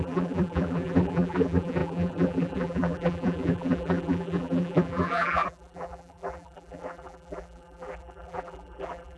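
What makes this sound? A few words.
footsteps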